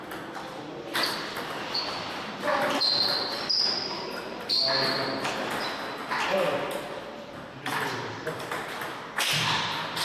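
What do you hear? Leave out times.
Table tennis ball hitting the rackets and the table during a rally.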